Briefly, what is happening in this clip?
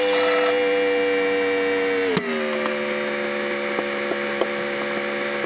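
Truck engine idling steadily.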